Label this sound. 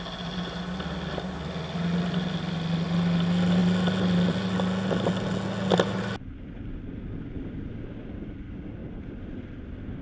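motorcycle engine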